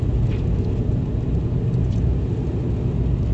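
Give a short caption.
Steady low rumble of a vehicle driving at highway speed on wet pavement, heard inside the cab: engine and tyre noise, with a few faint ticks.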